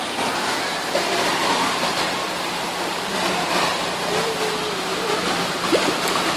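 Steady rush of splashing, churning water in a stingray touch pool.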